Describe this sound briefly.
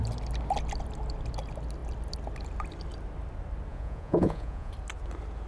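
Red wine vinegar poured faintly from a bottle into a measuring cup.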